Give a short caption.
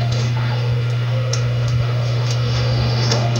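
Metal spoon clicking against a plastic cereal bowl while Coco Crunch is scooped and eaten.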